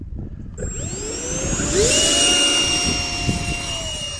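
Two electric ducted fans on an RC flying wing spooling up one after the other, about one and two seconds in, rising into a steady high whine at full power for a takeoff run from grass.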